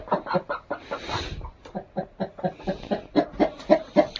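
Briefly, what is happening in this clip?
Hens clucking in many short, repeated clucks.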